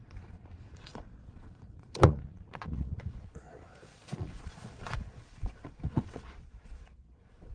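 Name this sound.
car door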